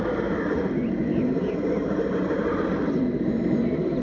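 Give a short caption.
RC model tug's Beier sound module playing a simulated marine diesel engine, a steady rumble while the model manoeuvres under power.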